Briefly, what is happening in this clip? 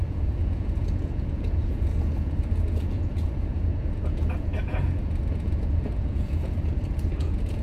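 The engines of Sun Ferry's ferry 新輝叁 running with a steady low drone, heard from on board. Faint voices come through now and then.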